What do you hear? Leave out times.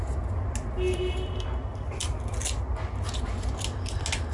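Handling noise from a new smartwatch's protective plastic wrap and film being peeled off: a run of sharp clicks and crinkles.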